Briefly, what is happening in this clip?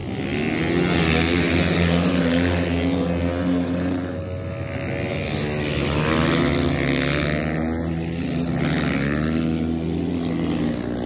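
Flat-track racing motorcycles at race pace, engine notes gliding up and down in pitch as riders back off into the corner and get on the throttle out of it. The sound swells and fades several times as bikes pass.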